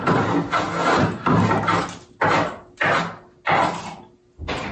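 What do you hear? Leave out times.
Hand plane shaving the corner of a green white oak leg, chamfering it toward an octagon. A few separate rasping strokes come first.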